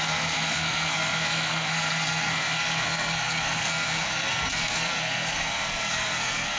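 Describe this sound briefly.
A John Deere row-crop tractor's diesel engine runs steadily under load, pulling a planter.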